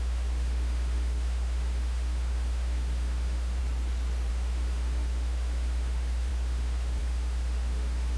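Steady low hum under an even hiss, unchanging throughout, with no distinct events.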